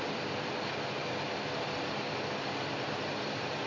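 Distant Kanto Railway KiHa 310-series diesel railcars approaching, a steady far-off engine drone blended with outdoor background noise.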